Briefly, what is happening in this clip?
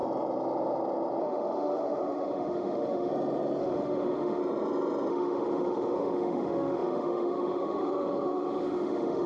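Electric motor and geartrain of a scale RC rock-crawler truck whining steadily as it crawls over roots and rocks.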